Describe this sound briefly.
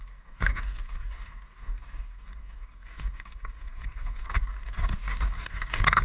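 Mountain bike rattling and clattering as it is ridden fast down a rough dirt trail, with sharp knocks from the jolts.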